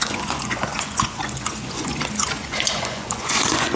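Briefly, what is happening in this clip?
Close-miked eating of instant ramen noodles with chopsticks: chewing and small clicks throughout.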